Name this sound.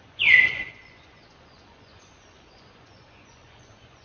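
animal call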